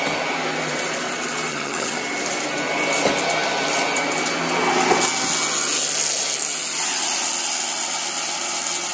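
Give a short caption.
Royal Commercial 18-inch upright vacuum running over carpet and sucking up scattered debris, with a few sharp clacks as pieces go through.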